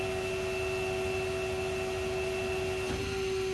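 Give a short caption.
A steady machine whine: one constant tone with a higher one above it, over a low rumble.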